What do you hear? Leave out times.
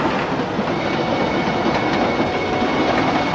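Passenger train running, heard from inside the carriage: a steady rumble and rattle of the wheels on the rails.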